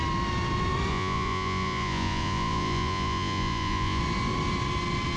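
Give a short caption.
FPV quadcopter's electric motors and propellers whining steadily, heard from the camera mounted on the drone, the pitch dipping slightly a couple of times.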